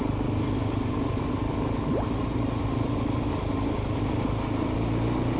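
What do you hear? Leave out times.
Suzuki DR-Z dual-sport motorcycle's single-cylinder engine running steadily at a constant cruising speed, heard from the rider's seat.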